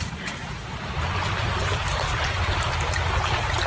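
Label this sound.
creek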